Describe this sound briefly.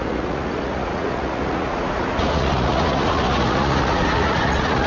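Storm wind and heavy sea rushing against a ship at sea, heard from on deck, with wind buffeting the microphone.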